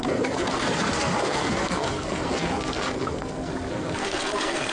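River water sloshing and splashing irregularly around a wading angler's hands as he releases a salmon. The splashing is busiest through the first four seconds and then thins out.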